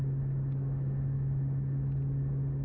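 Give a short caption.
Bus engine and road noise heard inside the cabin while cruising on a highway at about 120–140 km/h: a steady, loud low drone with a few faint ticks and rattles.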